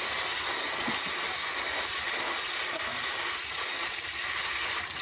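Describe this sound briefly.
Water gurgling and trickling in the test tub around a vintage outboard's lower unit, a steady wash that slowly fades.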